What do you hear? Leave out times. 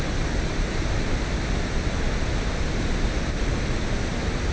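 Steady low rumbling noise.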